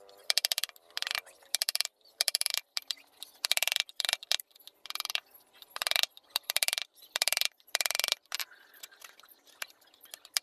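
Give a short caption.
Woodcarving chisel struck into wood with a mallet.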